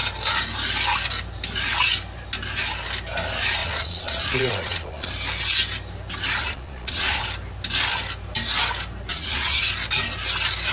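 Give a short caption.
Metal tongs scraping and stirring around the bottom of a cast-iron skillet through a thin sauce: a continuous rasping made of many short, irregular strokes, over a steady low hum.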